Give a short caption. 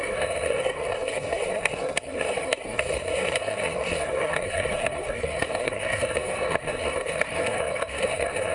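Steady rushing noise of a BMX bike racing over a dirt track, heard from a camera mounted on the bike next to its tyre: the tyre rolling on dirt mixed with wind on the microphone.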